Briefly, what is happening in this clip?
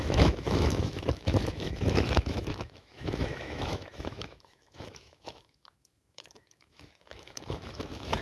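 Woven plastic sack crinkling and rustling in irregular bursts as it is handled with a catch of fish inside, broken by short pauses.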